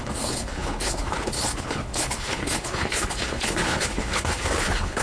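Stiff black fabric rustling and crinkling as it is unrolled against the bus windows and cut with scissors: a run of irregular small clicks and snips.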